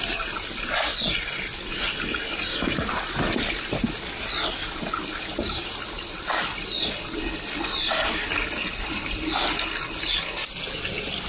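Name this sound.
insects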